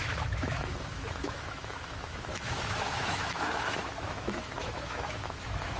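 Water splashing as it is poured from a plastic dipper over beef ribs in a large metal basin, then more water scooped from a big glazed jar, with a few light knocks.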